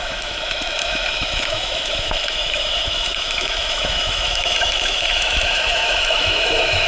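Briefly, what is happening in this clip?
Underwater ambience heard through an action camera's waterproof housing: a steady muffled hiss with scattered faint clicks and crackles.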